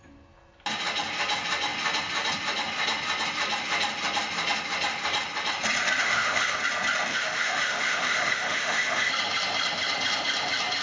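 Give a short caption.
Bowl gouge cutting into a large green elm bowl blank spinning on a wood lathe: a loud, dense hiss of the cut with fast ticking, its tone shifting a few times.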